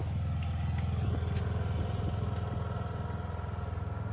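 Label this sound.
engine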